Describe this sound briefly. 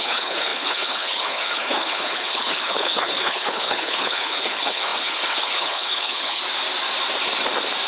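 3D pellet snack forming machine running, its rollers pressing dough sheets and cutting them into small triangular pellets, with a steady high whine over the machine noise.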